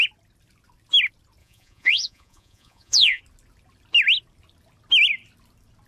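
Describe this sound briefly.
Red-cowled cardinal (galo-de-campina) calling.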